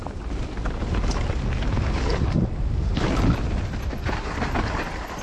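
Wind buffeting the microphone while a Nukeproof Mega mountain bike is ridden fast over a dirt trail, with tyre rumble and scattered knocks and rattles from the bike. It swells to its loudest a little past halfway, then eases off.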